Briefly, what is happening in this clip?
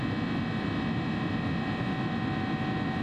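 Cabin noise of a Boeing 777-300ER climbing after takeoff, heard from a window seat beside its GE90-115B engine. A steady rush of engine and airflow noise carries a steady whine from the engine on top.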